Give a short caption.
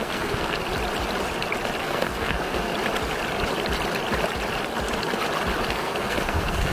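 River water flowing steadily: a constant, even rush of water with an uneven low rumble underneath.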